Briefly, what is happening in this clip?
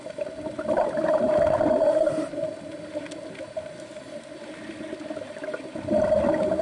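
Underwater sound of scuba breathing.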